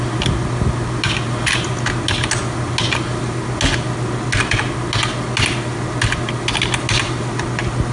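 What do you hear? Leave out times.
Typing on a computer keyboard: irregular, unevenly spaced key clicks as a command line is entered. A steady low hum runs underneath.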